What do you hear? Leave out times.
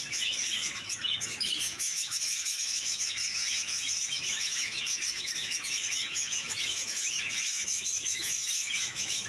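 A roomful of caged budgerigars chattering and chirping together, many short calls overlapping in a dense, unbroken chatter.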